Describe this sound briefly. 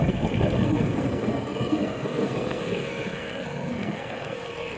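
Scuba regulator breathing heard underwater.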